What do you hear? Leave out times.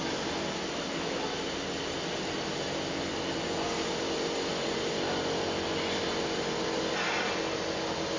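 Steady running hum of a Mori Seiki NHX 8000 horizontal machining centre.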